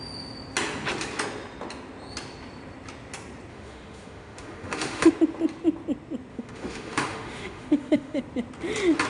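Honda Activa scooter's single-cylinder engine being kick-started: about halfway in, and again near the end, a kick turns the engine over in a quick run of pulses, and it does not catch. The battery is flat, so the self-start does not work and the scooter has to be kicked many times before it starts.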